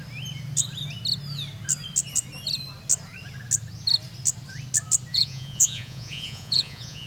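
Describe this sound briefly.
Caged male sunbird (kolibri ninja) singing.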